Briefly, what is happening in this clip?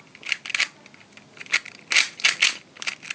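Plastic Rubik's Cube being turned by hand: quick, irregular clicks and clacks of the layers turning.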